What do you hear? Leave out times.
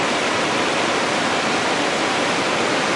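Steady rushing of flowing water, an even hiss that does not change.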